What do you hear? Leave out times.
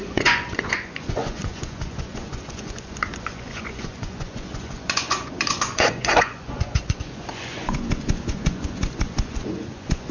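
Close-miked makeup brush sounds.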